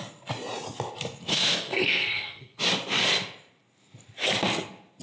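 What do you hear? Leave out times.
Cardboard box scraping and rustling as a folding wooden laptop table is slid out of it, in a series of short scrapes.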